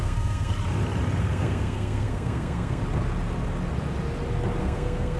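Car driving along a city street: a steady low rumble of engine and road noise.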